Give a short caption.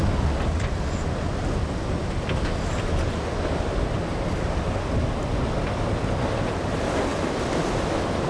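Wind on the microphone, heavy and steady, with the wash of rough inlet waves and breaking surf.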